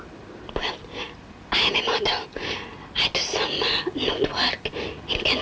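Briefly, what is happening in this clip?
A person's whispered, breathy voice in short irregular bursts.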